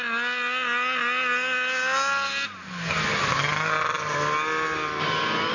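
Snowmobile engine running with a high, steady pitch that wavers slightly as the sled skims across water. About two seconds in it changes to a closer, rougher snowmobile engine sound on snow.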